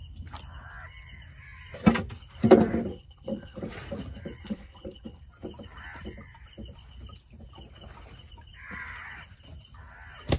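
Crows cawing several times, with two loud thumps about two seconds in and a sharp click near the end as fish are handled into a plastic basin.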